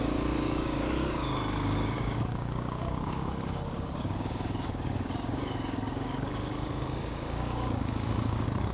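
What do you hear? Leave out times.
Honda CRF230F's single-cylinder four-stroke engine running as the bike is ridden, its revs rising and falling with the throttle over rough ground.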